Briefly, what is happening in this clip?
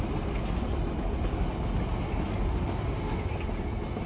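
London Underground Piccadilly line 1973 Stock tube train running through the station on the centre track without stopping.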